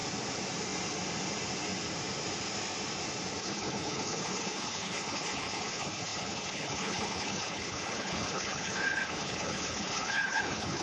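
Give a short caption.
Cabin noise of a Cessna 172SP's four-cylinder Lycoming engine and airflow during the final approach and landing: a steady drone.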